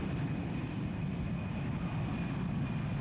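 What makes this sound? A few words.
jet engine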